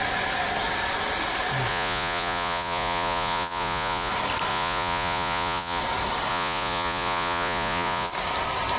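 Short, high-pitched bird chirps over a steady background hiss. Four louder single chirps come roughly two seconds apart, with fainter chirps in between.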